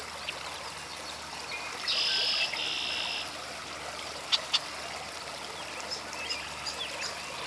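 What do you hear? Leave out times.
Pond ambience.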